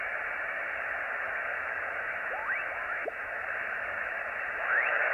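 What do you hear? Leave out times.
Kenwood TS-480 HF transceiver's receiver audio.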